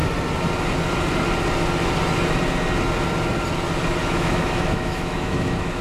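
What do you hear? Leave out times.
New Holland Genesis 8770 tractor's remanufactured six-cylinder diesel engine running steadily under heavy load while pulling a plough through heavy clay, heard from inside the cab.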